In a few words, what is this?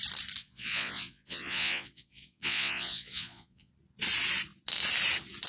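spray can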